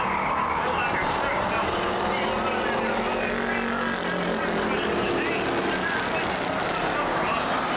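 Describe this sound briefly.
A pack of Ford Crown Victoria stock cars racing on a dirt oval, their V8 engines running together in a steady din, many pitches rising and falling as the cars accelerate and lift through the turns.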